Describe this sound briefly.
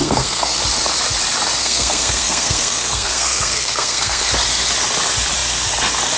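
Chicken pieces frying in hot oil in a pan on the stovetop, with a steady crackling sizzle.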